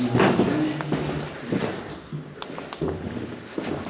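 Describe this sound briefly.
Indistinct low voices, with footsteps and small knocks.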